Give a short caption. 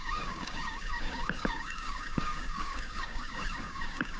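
Spinning fishing reel being handled and cranked.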